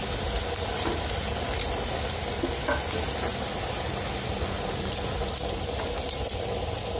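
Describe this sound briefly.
Ribs sizzling on the grate of a charcoal grill, a steady hiss.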